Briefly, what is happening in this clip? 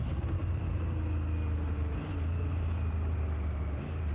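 Triumph Tiger 900 Rally Pro's three-cylinder engine running on the road, the pitch climbing several times as the bike accelerates and dropping back between rises.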